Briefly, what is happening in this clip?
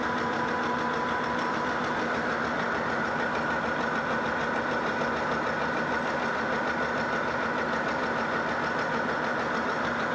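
Heavy-duty all-geared vertical milling machine taking a face-milling cut on a steel die block: a loud, steady cutting noise with constant high whining tones.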